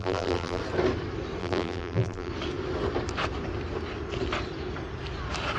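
A steady low engine rumble runs underneath small metallic clicks as metal cable guides are handled and fitted into a fibre cable blowing machine, with one sharper knock a little over one and a half seconds in.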